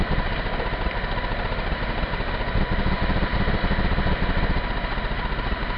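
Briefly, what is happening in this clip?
Wind rushing over a moving action-camera microphone, with the rolling roar of skateboard wheels on asphalt during a downhill longboard run.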